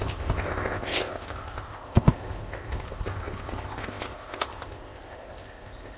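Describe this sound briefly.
Folding mobility scooter on the move: a steady electric motor whine under a heavy rumble, with frequent rattles and knocks from the frame.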